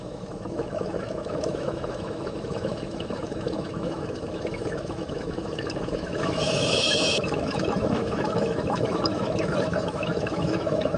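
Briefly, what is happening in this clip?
Scuba diver breathing through a regulator underwater.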